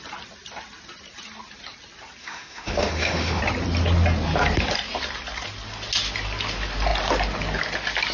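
Dogs eating soaked kibble from steel bowls: faint wet lapping and chewing with a few sharp clinks, which start about two and a half seconds in over a low rumble. Nearly silent before that.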